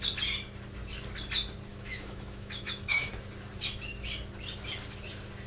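Fischer's lovebirds giving short, scattered high chirps, with one louder squawk a little after two and a half seconds in.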